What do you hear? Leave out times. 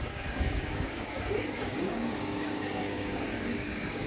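A steady mechanical hum over a low rumble, like an engine or motor running nearby.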